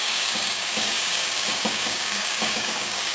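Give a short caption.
Chicken thighs sizzling as they sear in a little oil in a nonstick skillet over high heat.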